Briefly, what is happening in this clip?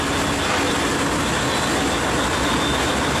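Steady, loud machinery noise of a P&H electric mining shovel at work.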